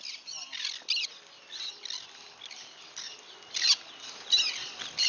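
A flock of green-cheeked conures giving short, harsh, high-pitched calls, many overlapping, with a few louder calls from about three and a half seconds in.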